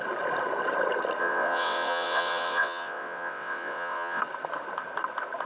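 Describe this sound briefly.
Scuba regulator breathing underwater: short hissing inhalations alternate with longer bursts of bubbling exhalation, about four breaths, with a faint steady hum and a few sharp clicks between breaths.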